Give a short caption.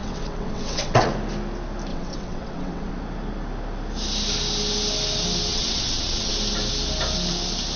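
Beef steak sizzling as it sears on a hot cooking surface.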